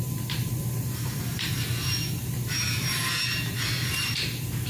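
Aluminum profiles being handled in a fabrication shop, over a steady low machinery hum: a couple of light knocks, then, about two and a half seconds in, a scraping rub with a metallic ring that lasts about a second and a half.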